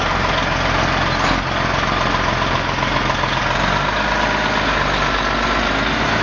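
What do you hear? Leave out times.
1995 Peterbilt 377 truck tractor's diesel engine idling steadily.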